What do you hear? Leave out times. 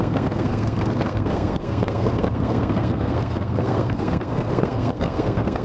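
Harley-Davidson V-twin motorcycle engine running at a steady cruise, a low even drone, with heavy wind rushing over the microphone.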